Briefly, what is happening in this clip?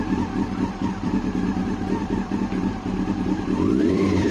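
Yamaha R6 inline-four engine idling.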